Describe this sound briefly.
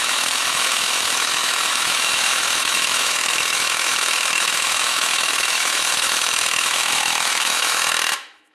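Cordless power tool driving a socket on an extension, tightening the transmission mount nuts in two runs.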